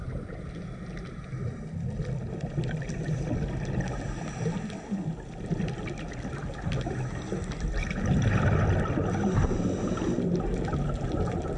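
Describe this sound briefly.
Scuba diver breathing through a regulator underwater: a steady bubbling rumble.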